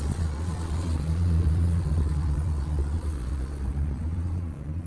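Box truck's engine idling close by: a steady low rumble that eases off a little near the end.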